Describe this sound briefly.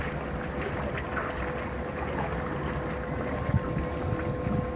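Speed Runner 3 high-speed ferry approaching, its engines a steady drone with a held tone, over wind on the microphone and lapping water.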